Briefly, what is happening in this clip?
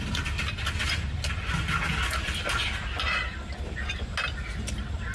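Chopsticks, plates and drinking glasses clinking and tapping on a glass tabletop during a meal, scattered sharp clicks.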